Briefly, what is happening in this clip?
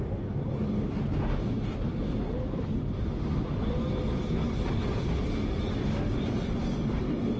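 Lisbon Remodelado heritage tram heard from aboard as it runs uphill: a steady, loud rumble of its motors and steel wheels on the rails, with a faint high tone held above it.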